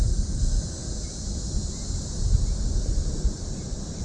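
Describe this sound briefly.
Wind buffeting an action camera's microphone: an uneven low rumble that rises and falls, over a steady high hiss.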